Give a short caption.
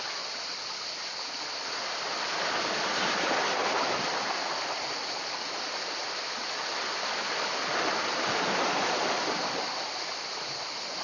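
Sea waves washing in over rocks.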